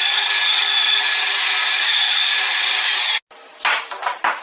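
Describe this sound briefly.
Band saw cutting through a turned wooden spindle to part off knobs: a steady, high-pitched hiss of the blade in the wood.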